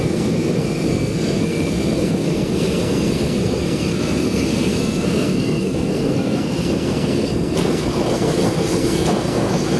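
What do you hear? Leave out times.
Motorcycle engine running as the bike is ridden along a road, with steady, heavy wind rumble on the microphone.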